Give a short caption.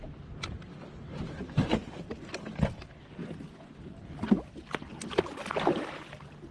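Irregular knocks and clicks of rod-and-reel handling while a hooked kingfish pulls on a bent baitcasting rod.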